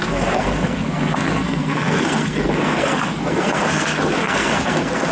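Shallow floodwater sloshing and splashing unevenly, with many small irregular splashes.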